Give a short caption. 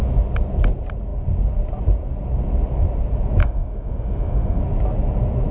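Steady low rumble of a running road vehicle, with scattered light clicks and knocks.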